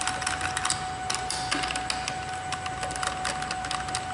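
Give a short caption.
Small irregular clicks and scrapes of a hex screwdriver turning 2.5 mm Allen screws out of a plastic tool housing, over a faint steady tone.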